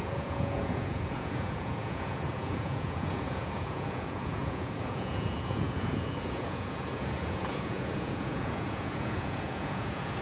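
Steady low rumble and hiss of an underground metro platform, with a metro train standing at the platform.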